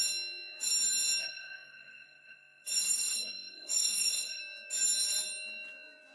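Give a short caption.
Building fire alarm sounding in the temporal-three evacuation pattern.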